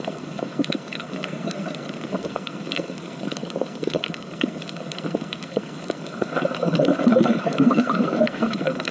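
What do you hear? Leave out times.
Underwater coral-reef soundscape: a dense, continuous crackle of short clicks, typical of snapping shrimp, over a steady hiss.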